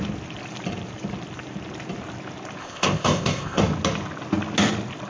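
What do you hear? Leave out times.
Pulao rice simmering in mutton stock in a pot, a steady bubbling as the last of the liquid is absorbed and bubbles rise through the rice.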